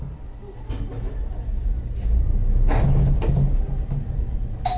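Hakodate City Transportation Bureau 8000-series tram heard from inside, pulling away: a low rumble of motor and wheels on rail that builds over the first few seconds, with a knock about three seconds in. Near the end, a two-note falling chime sounds from the tram's onboard announcement system.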